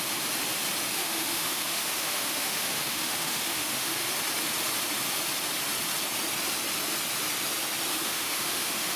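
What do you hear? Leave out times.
Steady, unbroken rushing noise, even across low and high pitches, with no breaks or separate events.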